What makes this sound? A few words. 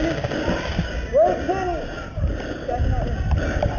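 airsoft gun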